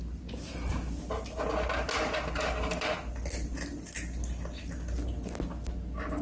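A cat chewing and crunching dry treats: faint, irregular crisp crunches and clicks.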